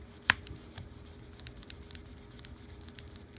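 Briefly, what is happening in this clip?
Cloth wiping and rubbing over the edge of a thin plastic PDLC smart-film sheet, cleaning the exposed layer with rubbing alcohol before copper tape goes on. A handful of sharp crackles stand out, spread unevenly.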